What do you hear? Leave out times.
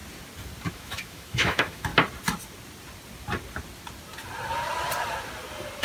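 Supermicro SuperServer SYS-5028D-TN4T with a GPU being powered on.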